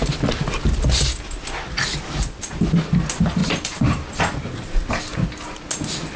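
Two dogs play-fighting on carpet: scuffling and quick paw and body sounds, with a few brief low dog vocal noises around the middle.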